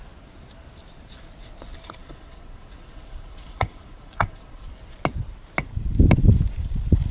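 Four sharp knocks a little over half a second apart, followed by a low rumbling noise near the end.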